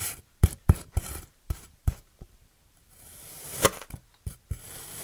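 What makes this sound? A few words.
kinetic sand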